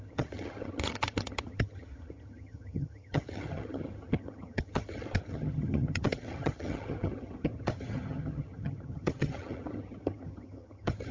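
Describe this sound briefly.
A 49-shot, 0.8-inch firework cake firing shot after shot.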